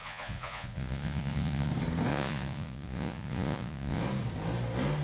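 1986 Kawasaki GPZ1000R's inline-four engine cranking on the electric starter, then catching about half a second in and running, revved up and down.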